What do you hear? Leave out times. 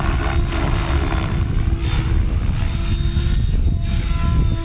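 Electric RC helicopter (Compass Atom 6HV with a Kontronik brushless motor) flying aerobatics: rotor blades whooshing with a steady high motor whine, mixed with wind buffeting the microphone.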